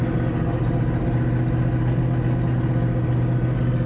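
Truck engine running at a steady speed with an even drone, just after the clutch is popped to bump-start a long-idle Ford F-250 diesel.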